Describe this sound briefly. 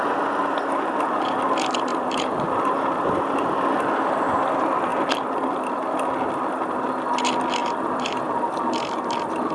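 Ride noise of a bicycle rolling on asphalt: a steady rolling hiss with light rattling and small clicks.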